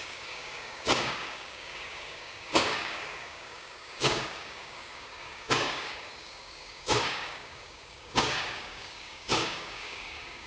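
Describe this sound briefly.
Exhaust beats of NSW C38 class steam locomotive 3801, a two-cylinder Pacific, starting away slowly from a stand on a slippery grade after stalling.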